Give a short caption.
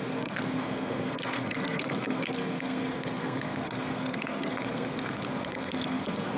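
Seven-week-old Boston Terrier puppy eating dry kibble from a ceramic bowl.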